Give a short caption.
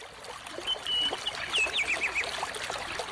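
Water splashing and trickling in a shallow stream as crested mynas bathe, beating their wings in the water.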